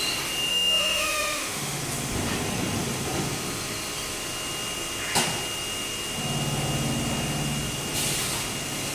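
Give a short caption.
Steady running hum of a CNC lathe with a thin, high whine that comes and goes. A few sharp metallic clicks are heard as the camshaft workpiece is handled at the chuck.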